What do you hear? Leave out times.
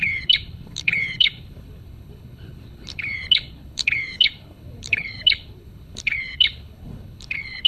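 Tailorbird (prenjak kepala merah) calling loudly and insistently.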